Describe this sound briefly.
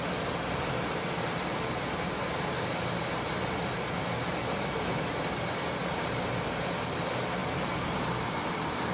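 Maize grits milling machine running steadily while grinding corn, a constant rushing mechanical noise with a faint steady high whine.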